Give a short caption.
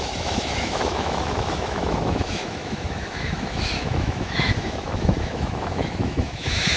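Strong wind buffeting the microphone over the wash of surf breaking on the beach.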